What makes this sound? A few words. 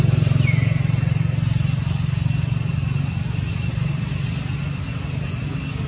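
engine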